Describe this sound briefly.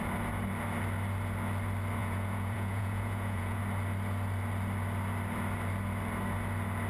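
Light aircraft's piston engine and propeller running at climb power, heard from inside the cockpit as a loud, even drone with a strong low hum.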